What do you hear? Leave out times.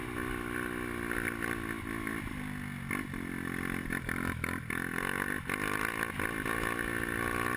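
Two-stroke grass-track kart engine heard onboard under racing, its revs climbing on each straight and dropping back into the turns, over and over.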